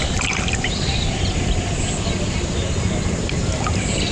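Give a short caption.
Water splashing and trickling as hands work a bamboo duari fish trap half-sunk in shallow water.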